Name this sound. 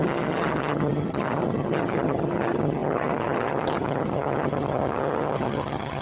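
wind noise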